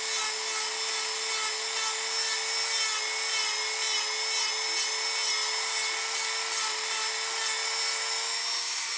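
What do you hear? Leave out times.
Dremel rotary tool running at high speed, its bit grinding carved wood to round over the edges: a steady high whine that wavers a little in pitch, with a rasping as the bit cuts.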